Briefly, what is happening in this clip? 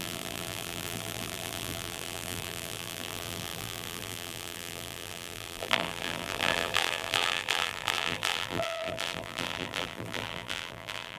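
Steam locomotive hissing steadily.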